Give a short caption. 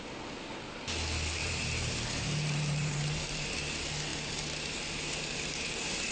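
Model container freight train, hauled by a C62 steam locomotive model, running past on the track.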